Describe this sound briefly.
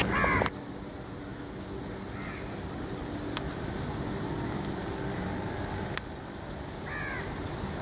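Birds calling outdoors.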